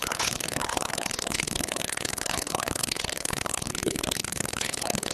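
A burning trolleybus at close range: a loud, steady rush of fire with constant fine crackling, heavily distorted on a poor recording.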